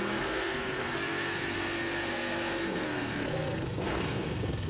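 Harley-Davidson V-twin held at high revs in a burnout, the rear tyre spinning on wet asphalt; the engine note falls away about three seconds in.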